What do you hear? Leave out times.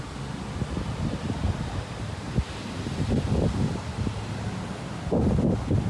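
Wind rumbling on a phone microphone outdoors, with irregular soft thumps and crunches from handling and steps.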